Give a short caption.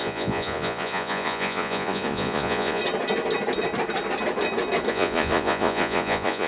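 Steam locomotive working.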